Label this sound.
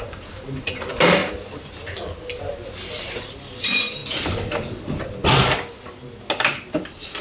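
metal clinks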